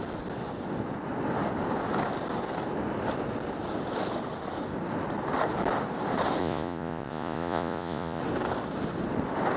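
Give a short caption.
Skiing downhill heard from a camera worn by the skier.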